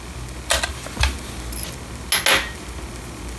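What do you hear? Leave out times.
Light plastic clicks and taps from handling a Yashica T4 compact film camera. A few faint ticks come first.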